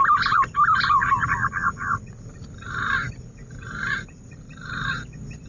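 Punai (green pigeon) calls. A quick run of wavering whistled notes lasts about two seconds, then softer, hoarser calls repeat about once a second.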